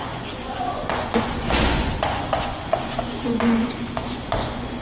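Chalk writing on a blackboard: irregular sharp taps as the chalk strikes the board, with scratchy strokes between them.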